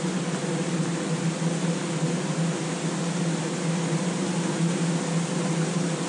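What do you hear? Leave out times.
Steady, even hiss over a low, constant mechanical hum, with no thunder claps.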